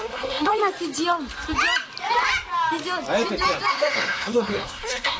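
Children's voices calling and chattering, mixed with adult speech.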